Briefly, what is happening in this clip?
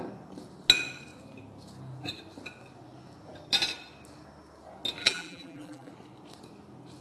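Metal fork and spoon clinking and scraping on a ceramic plate as the last chicken and rice are picked apart and gathered.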